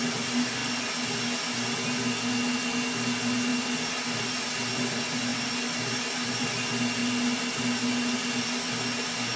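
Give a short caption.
Rat Rig V-Core 3 3D printer printing at very high speed and acceleration: the Delta blower cooling fan runs with a steady rushing whine over the constant buzz of the stepper motors driving the toolhead back and forth.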